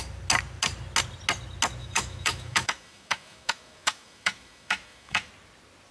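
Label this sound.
knocking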